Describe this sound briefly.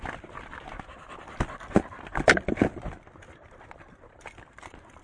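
Several dogs lapping water from a shallow rock pool close to the microphone, a steady wet slapping and splashing.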